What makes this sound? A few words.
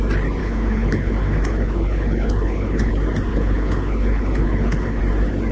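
computer mouse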